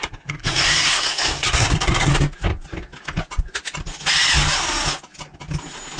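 Cordless drill running in several short bursts of a second or two each, drilling or driving screws into the tiled shower wall to mount a grab bar.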